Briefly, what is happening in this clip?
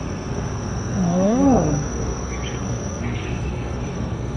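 Outdoor garden ambience: steady background noise and low hum with scattered faint bird chirps and a high insect-like tone that comes and goes.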